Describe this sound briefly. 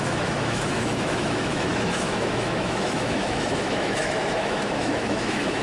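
Metra commuter train departing past the platform.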